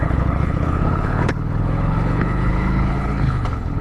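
Cruiser motorcycle engine running under way as the bike accelerates, its pitch climbing steadily and dipping briefly near the end. A sharp click about one and a half seconds in.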